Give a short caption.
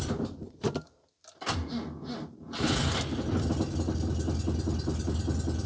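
1964 Renault Dauphine Gordini's rear-mounted four-cylinder engine being started and worked with the throttle: it fires in short bursts that die away several times, with brief silences between.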